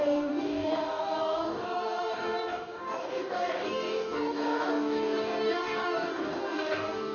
Lithuania, Kuktiskes, at country band fest